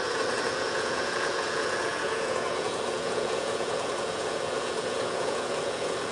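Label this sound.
bandsaw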